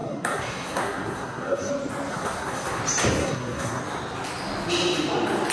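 Table tennis play: a run of sharp, irregular clicks as the plastic balls strike the bats and bounce on the table, in a hall with voices in the background.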